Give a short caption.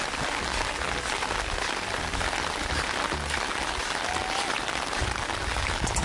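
Steady rain falling on a wet paved road and grass: an even hiss made of many small drop impacts.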